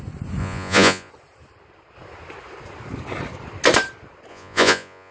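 Pneumatic nail gun driving nails into wooden battens: three sharp shots, one about a second in, then two close together near the end.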